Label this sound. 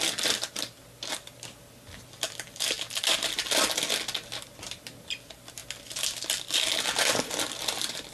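foil wrapper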